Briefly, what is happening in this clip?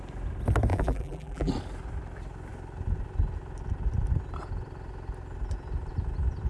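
Wind buffeting a roof-mounted microphone as an irregular low rumble.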